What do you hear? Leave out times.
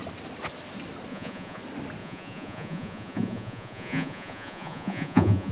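Crickets chirping.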